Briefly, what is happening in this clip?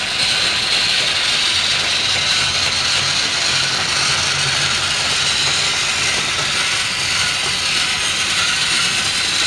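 Battery-powered Trackmaster toy train engines running on plastic track.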